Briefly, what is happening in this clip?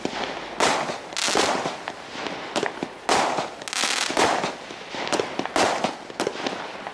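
Diamond Fireworks Imperial 142-shot barrage cake firing: a fast, irregular run of shot launches and aerial bursts.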